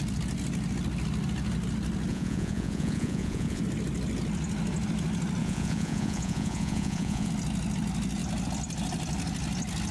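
North American SNJ (Navy T-6 Texan) trainers' Pratt & Whitney R-1340 nine-cylinder radial engines idling as the planes taxi past, a steady low rumble.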